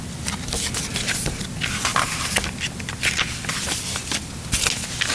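Paper picture-book pages being handled and turned: faint rustling and crackling with a few sharp clicks, the sharpest about three and a half and five seconds in.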